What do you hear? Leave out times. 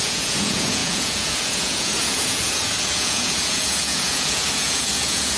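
Steady hiss of factory-floor background noise.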